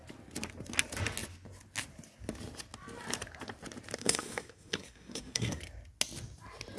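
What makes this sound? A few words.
paper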